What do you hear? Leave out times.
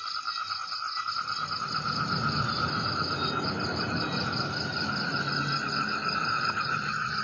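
Night chorus of crickets and other insects: several steady, rapidly pulsing trills at different pitches.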